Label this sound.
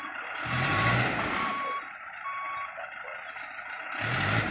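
dump truck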